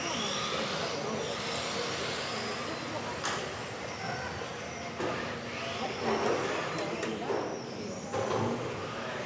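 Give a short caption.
Several electric radio-controlled touring cars racing, their motors whining up and down in pitch, overlapping, as they accelerate and brake around the track, with the echo of a sports hall.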